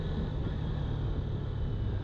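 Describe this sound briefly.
Honda CB200X's single-cylinder engine running under way with wind rushing past.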